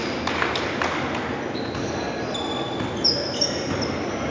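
Basketball shoes squeaking on a hardwood gym floor in short high chirps, mixed with the ball bouncing and knocking. The loudest knock comes a little over three seconds in.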